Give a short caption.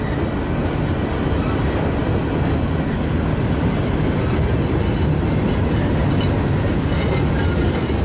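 Freight train cars rolling past on the rails: a steady rumble of steel wheels with a clickety-clack as the trucks cross rail joints.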